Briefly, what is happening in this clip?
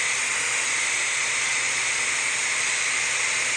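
Festool angle grinder with a flap disc sanding the cut end of a wooden board.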